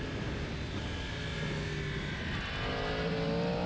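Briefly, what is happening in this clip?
Yamaha MT-10's crossplane inline-four engine on its stock exhaust while the bike is ridden.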